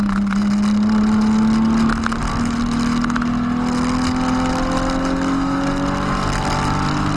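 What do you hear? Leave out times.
BMW E36 328i straight-six engine heard from inside the cabin, pulling hard under full throttle.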